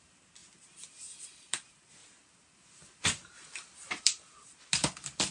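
Plastic marker pens being handled: a handful of sharp clicks as caps are pulled off and pushed on and pens knock together, mostly in the second half.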